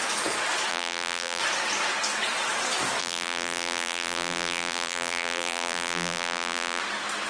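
Tap water running steadily, with uneven splashing.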